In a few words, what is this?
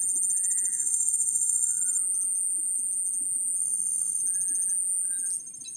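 insects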